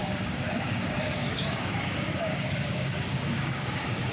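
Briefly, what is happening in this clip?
Dense street traffic of motor scooters and cars moving slowly.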